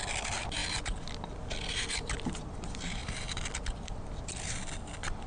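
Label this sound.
hook knife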